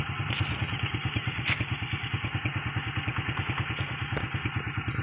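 A small engine idling steadily, with a fast, even thudding beat. A few light clicks sound over it.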